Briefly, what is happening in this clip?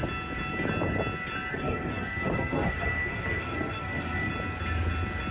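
Norfolk Southern freight train drawing closer behind two diesel locomotives.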